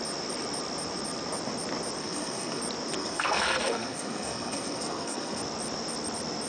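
A small alligator splashing once, briefly, about three and a half seconds in as it thrashes at the water's surface, over a steady chorus of insects.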